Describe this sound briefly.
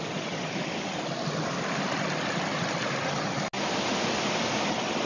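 Mountain stream rushing steadily over boulders and small cascades.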